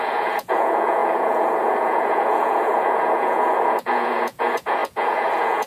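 Browning Sabre AM CB radio's speaker giving out steady static and band noise while tuned across the channels. The noise cuts out briefly each time the channel selector clicks to the next channel: a quick dropout near the start, then a run of them in the second half.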